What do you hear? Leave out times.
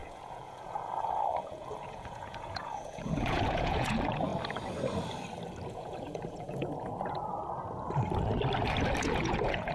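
Underwater scuba breathing heard at the camera.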